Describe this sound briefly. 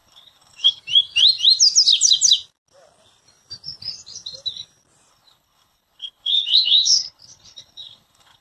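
Papa-capim seedeater singing in its cage.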